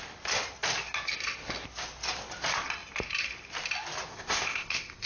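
Wooden floor loom being woven: a run of wooden knocks and clacks as the beater is pulled against the cloth, the shed is changed and a boat shuttle is thrown across, going in an uneven back-and-forth rhythm.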